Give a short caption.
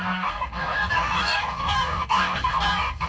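A flock of white domestic geese honking over and over, many short calls overlapping. The geese are agitated and chasing young goats.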